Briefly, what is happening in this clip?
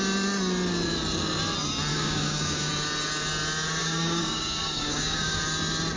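A GoPed GoQuad's small two-stroke engine running at high revs under the rider.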